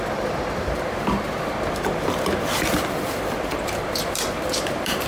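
Scattered clicks and taps of things being handled on a table, the sharpest about a second in and near the end, over a steady low hum.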